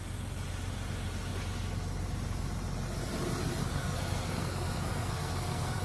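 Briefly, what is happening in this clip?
Volvo FL truck's diesel engine idling steadily with a low, even hum.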